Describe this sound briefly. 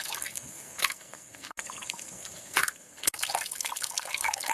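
Water poured over cut fish pieces in a clay pot, splashing and trickling, with hands rubbing and turning the wet pieces as they are washed.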